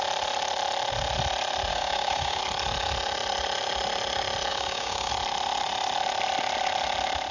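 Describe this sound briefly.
Small high-rpm DC motor, built to look like a mini diesel engine, running a centrifugal water pump: a steady whine with water rushing and splashing from the pumped jet.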